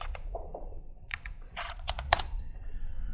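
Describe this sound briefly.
Typing on a computer keyboard.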